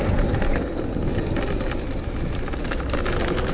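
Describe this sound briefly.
Rear hub motor of a DIY 48V 1000W e-bike whining under throttle.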